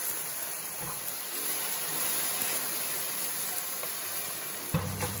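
Ground beef and a beef bouillon cube sizzling steadily in a hot stainless-steel skillet over a gas flame.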